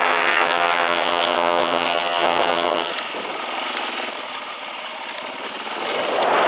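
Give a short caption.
Dirt bike engine running at low throttle on a descent, with two swells of rushing noise.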